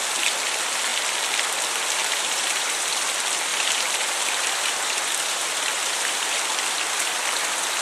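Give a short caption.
Thunderstorm rain pouring steadily: an even hiss of rain with scattered sharp ticks of drops hitting close by.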